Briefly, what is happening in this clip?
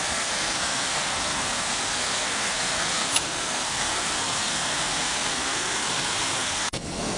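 Mountain stream running very high, rushing as whitewater and waterfalls through a rocky gorge: a loud, steady roar of water.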